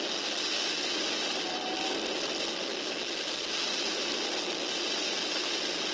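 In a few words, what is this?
jet engine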